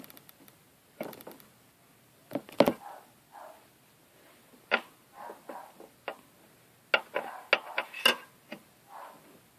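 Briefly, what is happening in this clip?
Irregular clicks, taps and light scuffs of hands handling a plastic paint bottle and a small plastic figure piece on a paper-covered tabletop.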